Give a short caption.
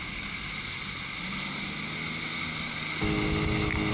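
Motorboat engine running at speed, with rushing water from the wake.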